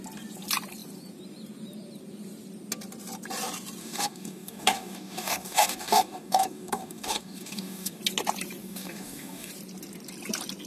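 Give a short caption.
Muddy water splashing, dripping and sloshing in a steel bowl as water and eels are scooped up and poured into a clay pot.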